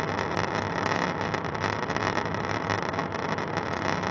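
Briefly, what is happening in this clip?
Steady in-flight cabin noise of a KC-135 Stratotanker, heard from inside the boom operator's station: an even rush of engine and airflow noise with a constant hum, unchanging throughout.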